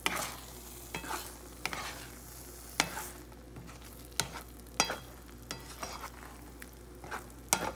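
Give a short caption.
Spatula stirring sardines and egg in a frying pan, over the low sound of the sauce cooking.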